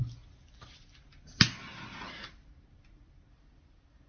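A dull thump, then a sharp click followed by about a second of soft hissing rustle: handling noises at a work table.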